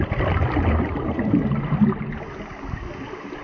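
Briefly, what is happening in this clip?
Scuba divers breathing through their regulators underwater.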